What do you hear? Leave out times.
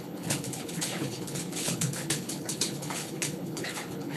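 Two small dogs play-wrestling on a hardwood floor: scuffling, with many quick clicks of claws on the boards and soft dog vocal noises mixed in.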